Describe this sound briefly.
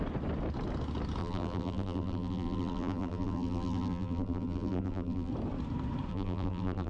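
Motorcycle riding on the road: steady engine and wind noise.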